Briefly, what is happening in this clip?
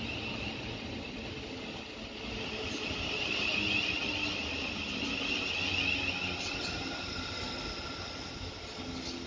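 Class 700 electric multiple unit pulling in alongside the platform: a steady rumble of wheels on the rails under a high whine from its traction equipment.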